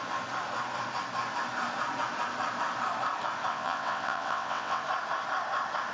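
Model railway steam locomotive and freight wagons running along the track: a steady mechanical whirring rattle of motor and wheels that pulses evenly a few times a second.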